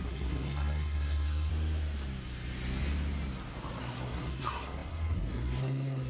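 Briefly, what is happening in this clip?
Off-road 4x4's engine revving up and down under load as it crawls over rock, with a few sharp knocks.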